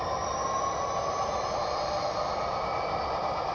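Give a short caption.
Sound-equipped HO-scale Southern Pacific diesel locomotive models running, their sound decoders playing diesel engine sound through small speakers.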